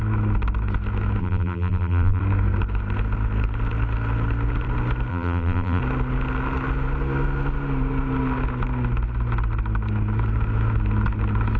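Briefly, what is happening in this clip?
Honda CRF100F's single-cylinder four-stroke engine under way, its pitch climbing and falling as the rider works the throttle through the laps.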